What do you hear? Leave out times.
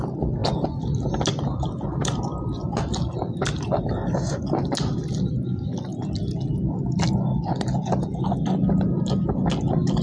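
A man chewing and biting fried fish and rice eaten by hand, with frequent short smacking clicks of mouth and lips.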